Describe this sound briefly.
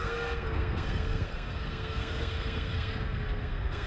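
Sur-Ron electric dirt bike with a 72-volt upgrade kit riding at steady speed: a steady motor whine that wavers only slightly, over a constant rush of wind and road noise on the microphone.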